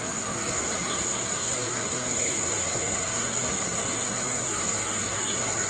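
Steady high-pitched chorus of insects, with a few short faint chirps over it.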